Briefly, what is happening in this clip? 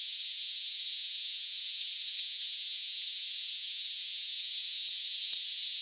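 Steady high-pitched hiss with many faint, irregular ticks scattered through it.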